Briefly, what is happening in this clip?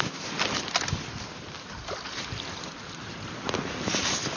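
Steady rush of a fast, high river mixed with wind on the microphone.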